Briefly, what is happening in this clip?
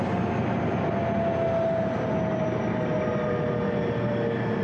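JR West 223-1000 series EMU running, its Hitachi VVVF inverter and traction motors whining in several tones that slowly fall in pitch over the steady rumble of the wheels on the rails: the train is slowing down.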